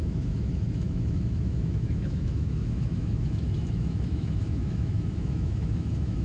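Steady low rumble of a Boeing 777-200 airliner's engines and airflow, as heard inside the cabin in flight.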